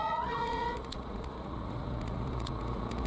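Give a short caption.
Ambulance siren wailing in slow rising and falling sweeps, together with an alternating two-note tone.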